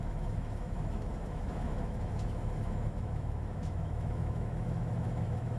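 Semi truck's diesel engine running at low speed while the truck turns slowly, heard from inside the cab as a steady low hum that grows a little stronger near the end.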